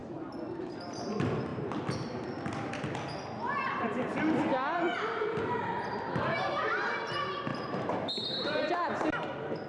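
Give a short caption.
Basketball being dribbled on a wooden gym floor, with players and spectators calling out and the sound echoing around the large hall.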